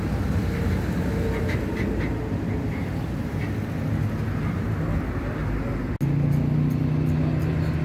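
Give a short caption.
Street traffic.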